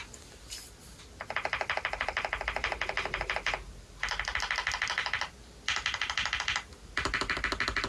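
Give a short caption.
Custom 60% mechanical keyboard being typed on: a Bakeneko60 case with an FR4 plate, Zaku switches lubed with Krytox 205g0 and fitted with Deskeys films, and GMK Godspeed Columbia keycaps.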